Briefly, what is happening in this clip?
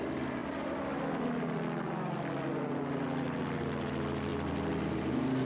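Sightseeing helicopter flying nearby, its rotor and engine running steadily.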